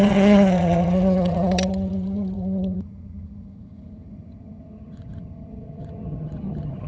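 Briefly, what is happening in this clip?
Ford Fiesta RRC rally car's engine revving hard on a sand and gravel stage, its pitch rising and falling with throttle and gear changes.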